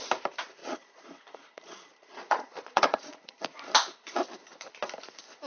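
Handling noise of a phone held in the hand: fingers rubbing, scraping and knocking close to its microphone in irregular bursts. A short falling pitched sound comes near the end.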